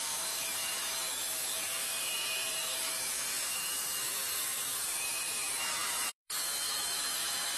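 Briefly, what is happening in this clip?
Angle grinder with an abrasive disc cutting and grinding a rusty flat steel bar.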